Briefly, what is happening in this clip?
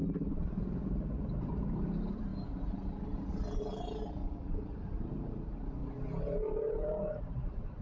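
Slow, congested city traffic heard from inside a moving vehicle: a steady low engine and road rumble.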